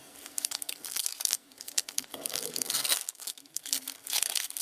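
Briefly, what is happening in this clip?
Foil wrapper of a 2015-16 Upper Deck Series One hockey card pack crinkling and tearing as it is pulled open by hand, in a series of irregular rustling bursts.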